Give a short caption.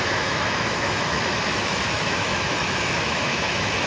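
Boeing 737-800's CFM56-7B jet engines running at idle: a steady, even jet roar with a strong hiss in the upper middle range.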